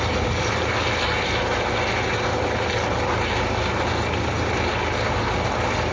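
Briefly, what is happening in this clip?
Helicopter running steadily as it approaches and comes in low, a continuous rotor and engine noise with a low hum beneath.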